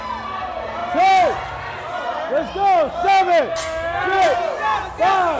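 Spectators yelling encouragement to a lifter: a run of short, loud shouts that rise and fall in pitch, some voices overlapping, over the hubbub of a packed gym.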